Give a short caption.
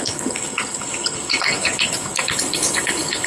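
Close handling noises: scattered small clicks and rustles.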